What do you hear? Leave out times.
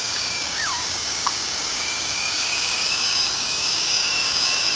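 Small electric coaxial RC helicopter (Odyssey 333 Typhoon) in flight: a steady high-pitched whine of its motors and rotors.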